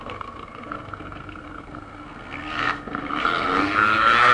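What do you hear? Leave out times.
Yamaha TT600 enduro motorcycle's single-cylinder engine running on a dirt track, with knocks and rattles from the bike over the rough ground.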